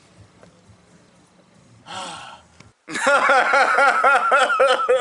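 A man laughs loudly in quick repeated bursts, starting a little after halfway, after a short breathy sound.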